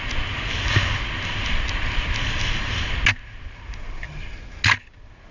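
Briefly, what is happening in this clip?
Touring skis hissing as they slide over snow, with a low rumble of wind on the microphone.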